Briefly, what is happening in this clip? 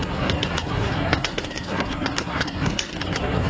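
Computer keyboard being typed on at a fast, steady tempo: a faint, irregular stream of keystroke clicks.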